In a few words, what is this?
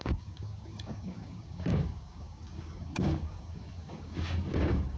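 knocks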